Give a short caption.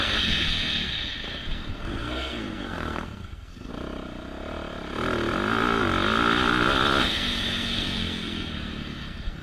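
Motocross dirt bike engine revving hard and falling back as it is ridden around the track.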